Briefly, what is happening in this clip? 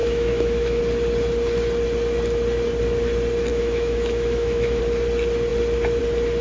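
A faint steady hum at one pitch, with a few faint clicks from chewing and handling bread.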